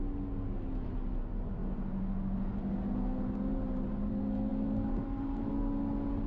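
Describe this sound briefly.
Car engine lapping a race track, its pitch sinking as it slows and climbing again as it accelerates.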